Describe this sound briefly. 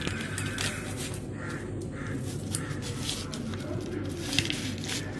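Light clicks and scrapes of a spoon against a steel bowl and on the butter's paper wrapper.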